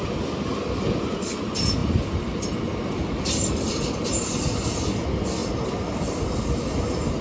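Indian Railways passenger express coaches rolling past on the track: a steady rumble of wheels on rail, with scattered short, sharp clicks.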